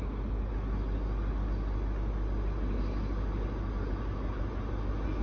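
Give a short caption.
Class 43 HST power car's diesel engine running at standstill.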